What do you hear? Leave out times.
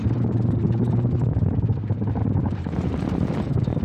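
4x4 off-road vehicle driving over a rough dirt track, heard from inside the cabin: the engine runs steadily under load over constant rattling and knocking from the bumpy surface.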